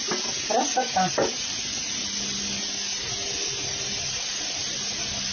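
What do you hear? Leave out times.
Shredded carrots sizzling in oil in a frying pan, cooking down on the heat: a steady, even hiss.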